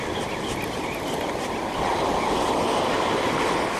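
Ocean surf washing up the beach, with wind rumbling on the microphone. The wash swells louder about halfway through.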